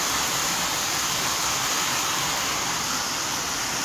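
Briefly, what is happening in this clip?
Rain falling steadily, a continuous high hiss.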